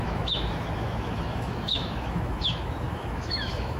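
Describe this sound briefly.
Small birds chirping again and again in short high notes.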